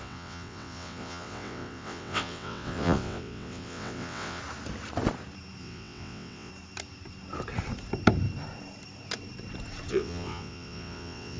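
Aluminium poles and leg fittings of a fabric camping cot clicking and knocking as the frame is put together, with the cloth rustling under handling. A steady high tone comes in about halfway.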